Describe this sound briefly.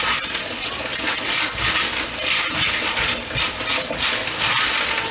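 Pinto beans being stirred and rubbed by hand in a plastic colander as they are rinsed in the sink: irregular rattling and clicking of the beans against each other and the colander, over a steady hiss.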